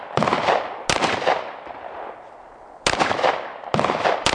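A Glock 19X 9mm pistol with a GFLEX binary trigger firing five shots at uneven spacing, each ringing out with an echo. The binary trigger fires once on the pull and again on the release, with no pause between them.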